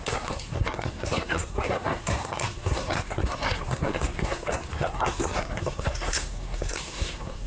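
Close-miked chewing of a crunchy, breaded deep-fried miso kushikatsu skewer: many rapid, irregular crunches.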